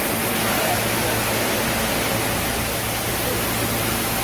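R160B Siemens subway train standing in the station with its doors open, its ventilation and onboard equipment running: an even hiss with a steady low hum.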